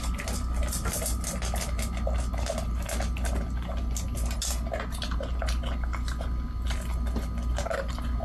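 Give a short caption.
A Jindo dog eating dry kibble from a stainless steel bowl: irregular crunching and chewing, with sharp clicks of kibble and muzzle against the metal.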